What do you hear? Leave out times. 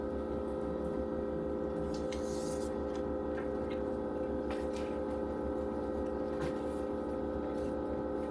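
Steady hum of a machine running in the room, several even tones held unchanged throughout, with a few faint clicks scattered through it.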